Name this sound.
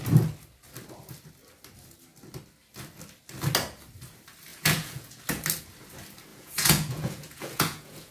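plastic wrapping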